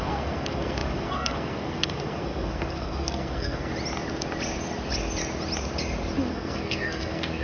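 A few short, high squeaks from a baby macaque, over a steady low hum and scattered light clicks.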